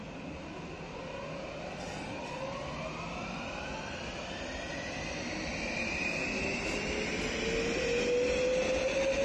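HŽPP low-floor electric multiple unit pulling away and accelerating, its traction motors giving several whines that climb steadily in pitch and grow louder, over the rumble of its wheels on the rails.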